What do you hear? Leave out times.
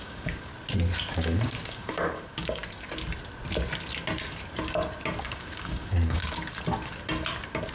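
Coconut milk pours into a metal pan of sautéed vegetables.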